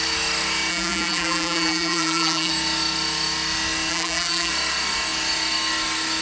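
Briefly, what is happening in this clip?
E-flite Blade 400 electric RC helicopter hovering, its electric motor whining steadily with the whir of the spinning rotor blades.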